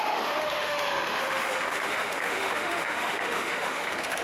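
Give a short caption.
An audience of schoolchildren clapping and applauding, with a few voices calling out over the clapping.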